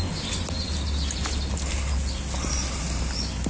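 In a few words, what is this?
kitten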